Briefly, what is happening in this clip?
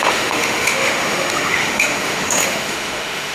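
Cornstarch-and-water mixture hitting hot caramel in a non-stick frying pan, sizzling and bubbling.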